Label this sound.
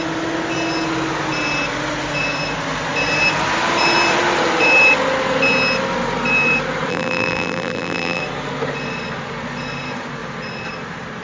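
backup alarm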